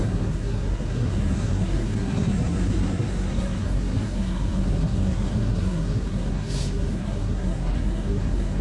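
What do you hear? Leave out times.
Pickup truck driving at speed: a steady low engine and road rumble.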